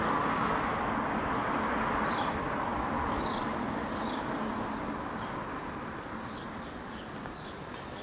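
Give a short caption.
Road traffic going by.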